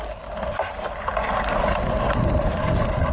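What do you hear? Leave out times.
Wind rushing over the bike-mounted microphone, with the mountain bike's knobby tyres rolling over hard-packed dirt. Frequent sharp clicks and rattles come from the bike and gravel over the bumps.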